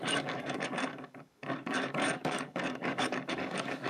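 Lego store display spinner, a plastic drum turned by hand, its turning mechanism clicking and rasping in quick, uneven ticks, with a short lull about one and a half seconds in.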